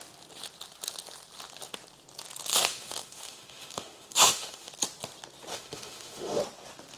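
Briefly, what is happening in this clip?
Foam packing wrap being pulled open and handled: irregular crinkling and rustling.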